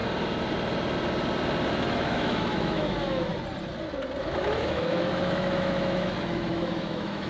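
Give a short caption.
John Deere 2038R compact tractor's three-cylinder diesel engine running in high gear, heard from inside the cab.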